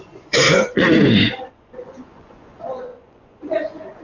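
A person loudly clearing their throat twice in quick succession, close to a video-call microphone, about half a second and a second in.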